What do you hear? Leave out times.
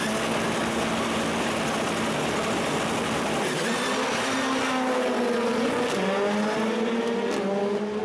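Turbocharged rallycross cars launching and accelerating hard, engine notes climbing and dropping back several times as they pull through the gears, loud and continuous.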